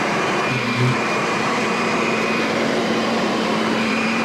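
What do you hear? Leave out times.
Vacuum cleaner running steadily: an even motor hum and a thin high whine over the rush of air.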